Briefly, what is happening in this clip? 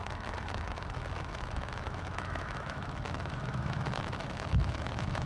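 Heavy trucks passing close on a wet road.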